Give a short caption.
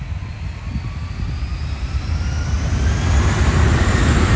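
Finnair Airbus A321-231's IAE V2500 turbofans spooling up to takeoff thrust.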